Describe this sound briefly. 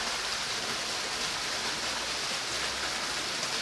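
Water falling in thin sheets and streams down the face of an artificial rock waterfall wall, a steady splashing hiss.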